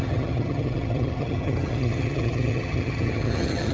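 Ducati Scrambler's air-cooled 803 cc L-twin idling, a steady low pulsing throb.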